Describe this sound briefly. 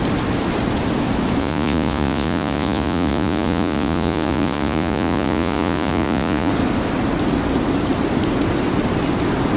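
Steady rushing noise of a winter-storm ambience track, even throughout, with faint scattered ticks on top.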